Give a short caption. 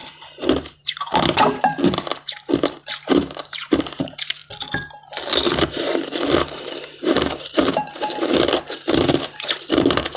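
Hard, clear ice being bitten and chewed close to the microphone.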